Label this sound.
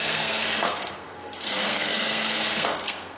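sewing machine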